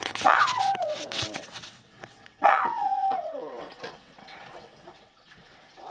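A dog whining: two long whines, each falling steeply in pitch, about two seconds apart.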